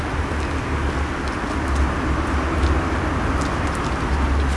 leipzig lindenau, spielplatz am karl-heine-kanal nahe gießerstraße
ein spielplatz am karl-heinekanal an der brücke gießerstraße.
31 August, 15:30